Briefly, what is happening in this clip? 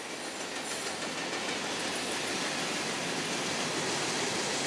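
Freight train cars rolling past on the rails: a steady rumble and rattle of wheels on track.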